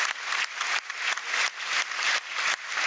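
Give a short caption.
Audience applauding.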